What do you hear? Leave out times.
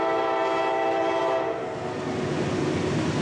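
Horn of a Norfolk Southern GE AC44C6M diesel locomotive.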